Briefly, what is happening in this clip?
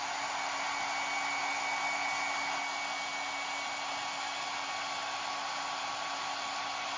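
Hair dryer running steadily, blowing hot air to shrink a new heat-shrink wrap onto a battery.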